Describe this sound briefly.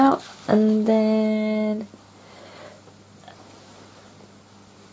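A woman humming to herself in short phrases, several ending on long held notes.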